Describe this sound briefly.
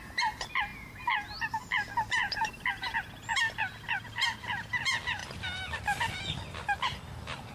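Eurasian coots calling.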